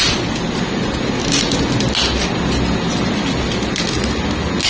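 A crusty baguette being torn and broken apart by hand, its crust giving several sharp crackling snaps as pieces come off.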